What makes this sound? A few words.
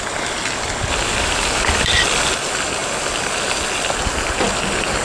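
dog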